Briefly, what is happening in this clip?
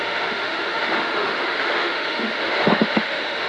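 Rally car heard from inside the cabin.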